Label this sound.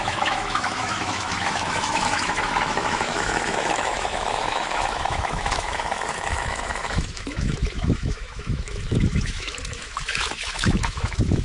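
water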